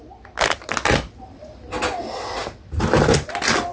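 Small plastic craft packets being handled: a few light clicks and crinkling rustles, with a quieter stretch in the middle and more rustling near the end.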